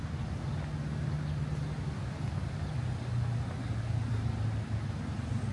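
A vehicle engine running with a steady low hum, its pitch dropping a little about halfway through.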